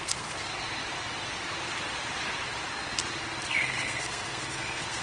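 Steady outdoor background with a low hum of distant motor vehicles and two faint clicks. About four seconds in comes one short, high call that falls in pitch.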